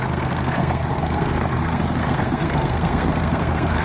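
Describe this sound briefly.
Gas-powered plate compactor, its plate fitted with a rubber pad, running steadily as it is worked over concrete pavers to vibrate the joint sand down into the joints.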